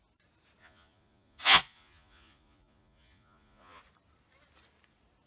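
Mossberg 935 12-gauge semi-automatic shotgun firing a single buckshot shell about one and a half seconds in: one sharp, loud blast. A few faint clicks follow.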